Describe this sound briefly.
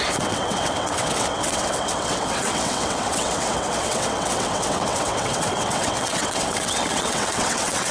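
Welsh ponies' hooves clip-clopping as they move about, a continuous patter of many quick hoof strikes that grows busier at times.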